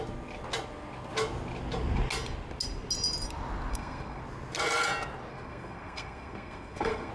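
Aviation snips cutting the end of a steel barge capping flashing in a few short clicking snips, then the thin sheet steel clinking and rattling as it is handled. A louder scrape of sheet metal comes about two-thirds of the way in, and another near the end.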